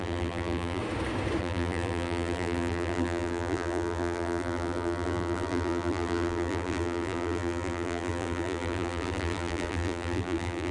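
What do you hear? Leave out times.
Class 37 diesel locomotive 37601 running light engine, its English Electric V12 diesel engine running with a steady droning tone.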